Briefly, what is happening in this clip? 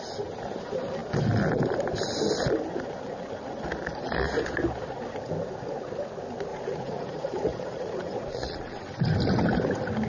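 Scuba diver breathing through a regulator underwater.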